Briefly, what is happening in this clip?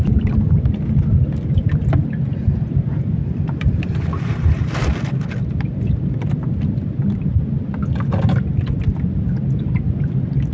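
Low, steady rumble of a small fishing boat sitting on the water.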